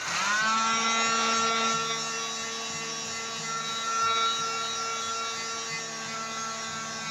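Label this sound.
heat gun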